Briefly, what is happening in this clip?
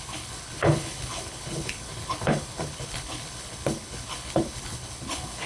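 Scattered light clicks, taps and handling rustles as hands work a battery cable, sliding heat-shrink tubing onto it and pushing the stripped wire into the terminal lug.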